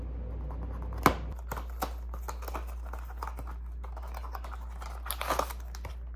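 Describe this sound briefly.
A Smiski blind box being opened.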